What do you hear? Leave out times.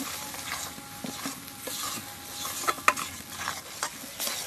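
Thick ground spice paste sizzling in a metal kadai while a flat metal spatula stirs and scrapes through it, with a few sharp knocks of the spatula on the pan. The masala is being fried down with a little water for dum aloo.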